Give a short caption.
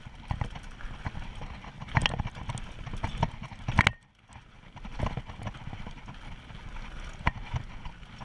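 Mountain bike descending a loose gravel trail: tyres crunching over stones and the bike clattering and rattling over the bumps, in a constant irregular run of knocks.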